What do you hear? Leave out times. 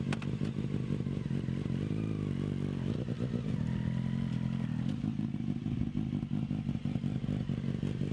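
Honda CBR600F4 inline-four engine held at high revs.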